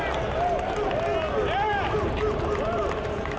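Several men's voices shouting and calling out across an outdoor football practice field, over a steady low rumble.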